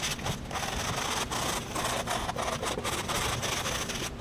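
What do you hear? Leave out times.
Hand sanding a wooden aircraft wing rib with 220-grit sandpaper: a steady rasp of quick back-and-forth strokes with brief breaks between them.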